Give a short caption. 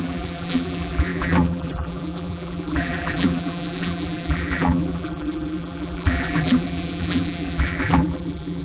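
Vertical form-fill-seal bagging machine with a piston filler running at 18 bags a minute.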